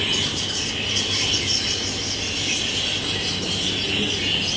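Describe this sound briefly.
Room tone: a steady high hiss with faint low background noise and no distinct events.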